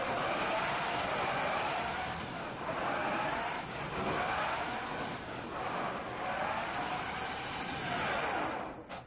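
The swerve-drive robot's electric drive motors whine, the pitch rising and falling again and again as the robot speeds up and slows along its autonomous path, over a steady hiss. The sound dies away near the end as the robot comes to a stop.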